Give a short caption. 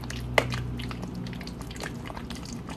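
Soft wet squishing and small clicks of hands rubbing marinade into raw chicken lollipops on a plate, over a faint steady hum.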